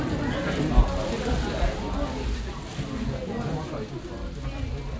masumoto - inside castle
inside one of the last traditional wooden japanese castles. footsteps and voices in the crowded narrow walk ways.
international city scapes - social ambiences and topographic field recordings